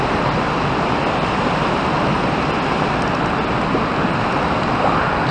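Steady rushing of a shallow river running over riffles.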